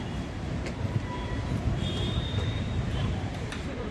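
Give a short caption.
Steady low rumble of background noise with indistinct voices.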